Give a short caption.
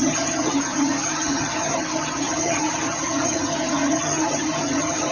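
Gravity-feed paint spray gun hissing as it sprays.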